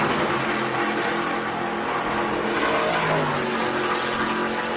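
Stadium Super Truck engine running, a steady drone that dips in pitch about three seconds in.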